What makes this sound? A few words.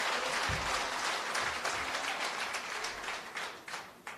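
applause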